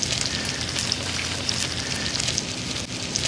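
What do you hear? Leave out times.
Grouper fillets searing in hot grapeseed oil in a nonstick skillet, browning to a crust: a soft, steady sizzle with many scattered crackles.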